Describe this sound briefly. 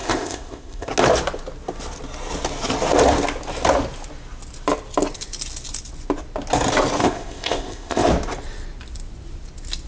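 Cardboard toy box being handled and turned over on a table by hand.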